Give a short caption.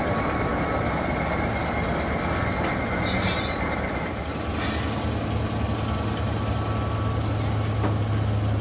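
Class 25 diesel locomotive's Sulzer six-cylinder engine running as the locomotive moves slowly along the track.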